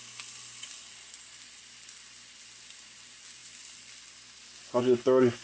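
Lean elk burger patties sizzling quietly in a frying pan, with hardly any fat in it. Near the end a man's voice sounds briefly, louder than the sizzle.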